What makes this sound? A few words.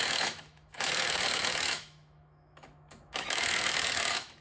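impact wrench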